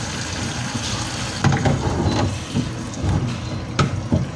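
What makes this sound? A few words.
pouring water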